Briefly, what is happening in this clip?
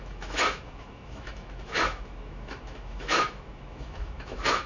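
A man's sharp exhalations with each shadowboxing punch.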